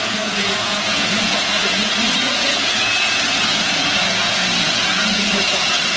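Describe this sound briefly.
Large stadium crowd cheering in a steady wash of noise.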